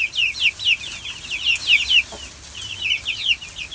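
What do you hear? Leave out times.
A flock of six-week-old Brahma chicks peeping, with many short falling cheeps overlapping continuously.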